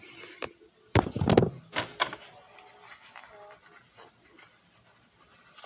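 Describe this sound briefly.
Irregular handling noise from a handheld phone being moved about: clicks, knocks and rustling.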